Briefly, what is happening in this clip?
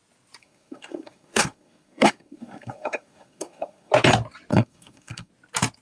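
Clear plastic cutting plates of a die-cutting machine clacking and knocking as they are handled and taken apart.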